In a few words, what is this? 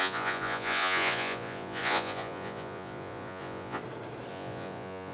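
foil wrapper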